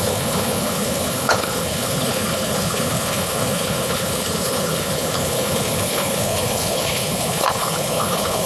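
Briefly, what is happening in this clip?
Light clicks and taps of a small plastic pot and utensils handled on a toy stove.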